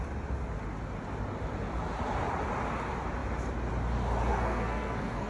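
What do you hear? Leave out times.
Road traffic.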